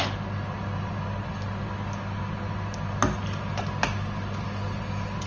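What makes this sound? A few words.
spoon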